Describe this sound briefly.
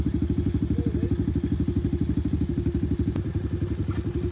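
Small four-stroke pit bike engines revving hard, rising and falling, as bikes ride past close by through mud.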